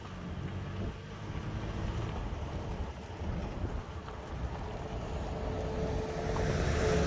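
Gusty wind buffeting the microphone with a low rumble. Near the end a semi-trailer truck passes close by, its engine hum and tyre noise swelling into a loud rush.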